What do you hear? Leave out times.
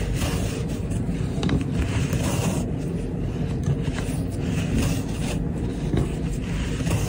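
A steel needle and yarn are drawn through the foundation threads of an antique Turkish Oushak carpet during hand reweaving, making faint scratchy rubbing and scraping with a few sharp ticks. A steady low hum runs underneath.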